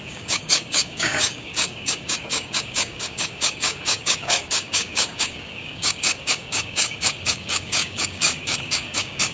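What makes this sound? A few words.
spray paint can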